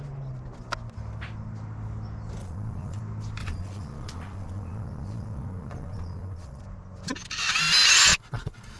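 Cordless drill spinning up briefly near the end, drilling a 1/16-inch pilot hole for a screw through a sheet-metal window screen cover. Before it there is a steady low hum.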